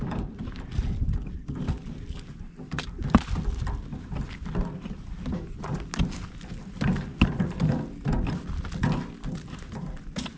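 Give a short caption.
Mattock digging into dry, stony soil: irregular thuds and scrapes as the blade strikes and drags through earth and gravel.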